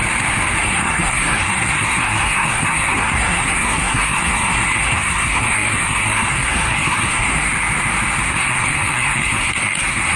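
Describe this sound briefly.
SM30 diesel shunting locomotive running at low speed as it pulls tank wagons, its engine note steady and easing slightly.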